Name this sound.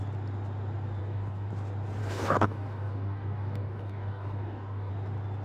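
background hum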